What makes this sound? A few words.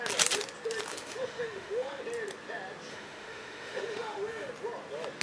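card pack wrapper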